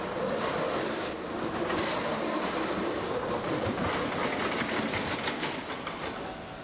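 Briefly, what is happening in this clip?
Stretch-wrapping machine running as its rotating arm winds clear plastic film around a motorcycle on a transport cart: a steady mechanical noise.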